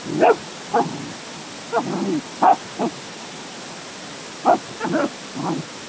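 German Pinscher making a dozen or so short play yips and grunts at irregular intervals while worrying a roe deer hoof.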